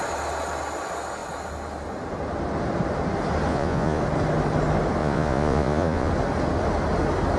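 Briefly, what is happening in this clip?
KiHa 40-series diesel railcars running slowly into a station platform.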